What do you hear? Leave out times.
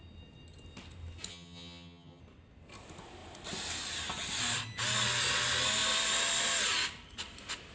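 Cordless power screwdriver driving the four mounting screws of an electric scooter's folding mechanism, in several short whirring runs with clicks between them.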